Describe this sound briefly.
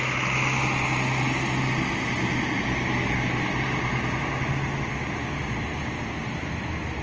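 A large diesel coach passing close and driving slowly away through muddy puddles.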